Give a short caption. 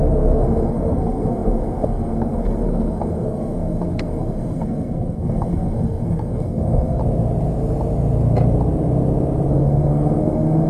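The 2.0 TDI four-cylinder diesel of a Skoda Octavia RS 4x4 heard from inside the cabin, over tyre and road noise.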